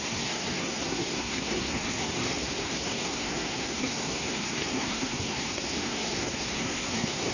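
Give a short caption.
Mountain river rushing over rocks in a shallow rapid: a steady, unbroken rush of water.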